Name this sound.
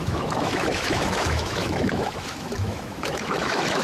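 water splashing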